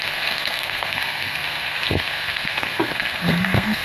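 Chopped onions sizzling and crackling in hot oil in a steel wok, a steady frying hiss with scattered small pops. A few sharp clicks come near the end.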